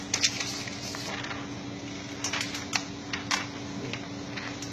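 Ricoh office copier running with a steady hum, with irregular clicks and taps over it.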